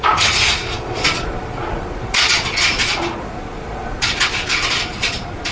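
Rummaging through tools: small hard objects clinking and rattling in four or five short bouts, the loudest about two and a half seconds in.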